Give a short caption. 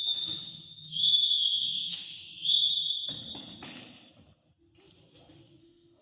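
Referee's whistle blown in three long blasts in quick succession, each running into the next.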